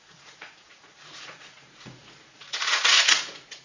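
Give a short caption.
A Sun-Sniper "The One" padded camera shoulder strap being handled: light rustles and clicks of nylon webbing and padding.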